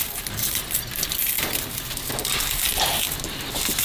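Wild kudzu root being torn apart by hand: its stringy fibres rip and snap in a close, continuous run of small crackles.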